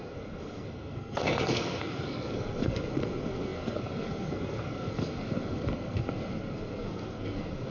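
A sudden loud cluster of sharp cracks about a second in, fading over about a second into steady arena background noise with a few faint knocks.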